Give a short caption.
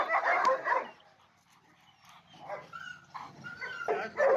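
A pack of German shepherds and Rottweilers barking over one another.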